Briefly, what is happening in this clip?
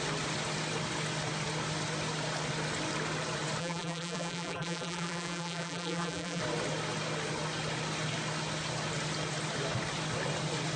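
Water-treatment equipment running steadily in a shop: a constant low hum under a rushing, flowing-water noise.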